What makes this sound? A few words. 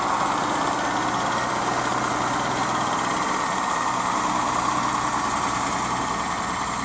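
railcar engine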